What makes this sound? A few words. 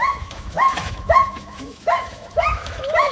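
dog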